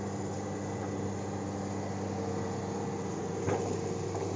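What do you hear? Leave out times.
Hitachi tracked excavator's diesel engine running steadily under load as the machine works, with scattered knocks and cracks from the bucket working among felled trees and earth.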